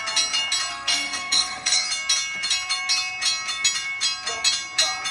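Railroad crossing bell ringing in rapid, even strokes. It starts suddenly as the crossing is activated, with its warning lights flashing and gate arm lowering.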